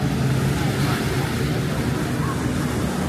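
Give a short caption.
Surf washing on a beach under the steady drone of a running engine.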